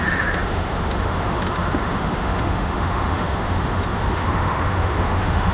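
A few faint, irregular ticks from a spinning reel while a hooked carp is being played on the rod, over a steady low rumble.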